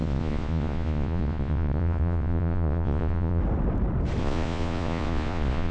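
Loud, steady low rumble of rushing, swirling wind, a tornado-like roar, growing brighter and hissier about four seconds in.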